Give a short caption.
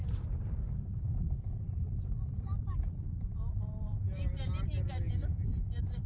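Vehicle driving along a rough dirt road, heard from inside: a steady low rumble of engine and road noise, with people's voices now and then.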